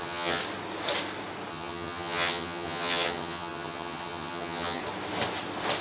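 A hand broom swished across a bedsheet in short, uneven strokes, about seven of them.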